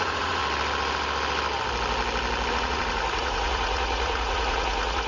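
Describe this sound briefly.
Turbocharged inboard marine diesel engine running steadily at idle.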